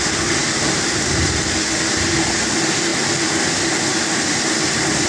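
Vertical machining centre cutting a part under flood coolant: a steady hiss of coolant spray and cutting, with a faint steady hum underneath.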